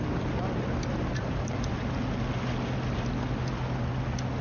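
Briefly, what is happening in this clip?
Fast river current rushing and swirling, with wind buffeting the microphone.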